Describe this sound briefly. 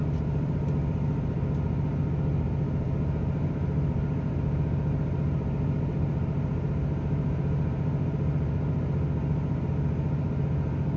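British Rail Class 166 diesel multiple unit heard from inside the passenger saloon while the train is moving: a steady low drone from its underfloor diesel engine mixed with wheel-on-rail running noise.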